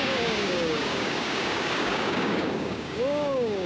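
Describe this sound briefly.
Ocean surf breaking and washing up a sandy beach at high tide: a loud continuous wash of waves that eases briefly between sets. A few short rising-and-falling calls sound over it now and then.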